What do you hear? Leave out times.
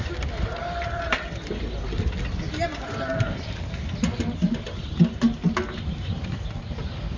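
Scattered sharp metal knocks and clanks from men climbing and handling a steel fireworks-tower frame, over a low outdoor rumble, with a couple of drawn-out distant calls.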